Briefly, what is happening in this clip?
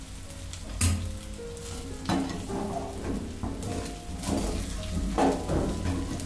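Soaked sabudana (tapioca pearls) being stirred and roasted in a metal kadhai with a soft sizzle and the rustle of the pearls being turned.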